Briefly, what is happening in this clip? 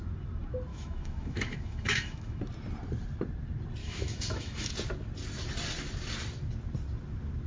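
Small clicks, taps and scratchy handling noises as capacitors are worked into place on a circuit board by hand.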